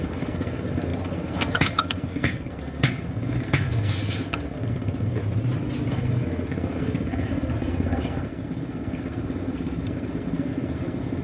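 An engine runs steadily in the background. About one to four seconds in, metal tools and hub parts clink sharply several times.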